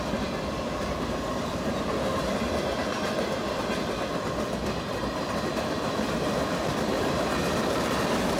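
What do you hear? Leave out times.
Freight cars of a BNSF manifest train, covered hoppers and a centerbeam flatcar, rolling past close by: loud, steady noise of steel wheels running on the rails.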